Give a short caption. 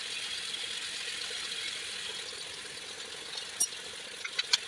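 Hammer driving a chisel-like tool against the side cover of a Hino six-cylinder diesel engine block to break it loose.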